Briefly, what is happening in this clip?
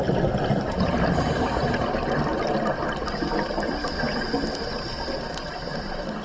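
Underwater ambience: steady, muffled rushing water noise with scattered faint clicks.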